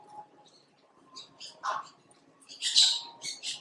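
Birds chirping: a series of short, high calls, several in quick succession, loudest about three seconds in.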